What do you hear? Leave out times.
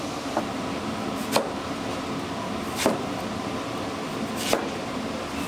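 Steady mechanical hum of kitchen machinery.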